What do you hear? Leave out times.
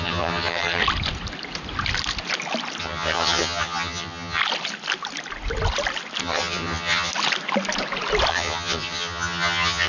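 Canoe paddling: water splashing and trickling off the paddle as it moves through the water.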